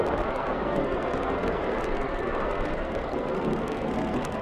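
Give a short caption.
Airbus A380's four Rolls-Royce Trent 900 turbofans running at taxi power as the airliner rolls past: a steady jet engine noise with no break.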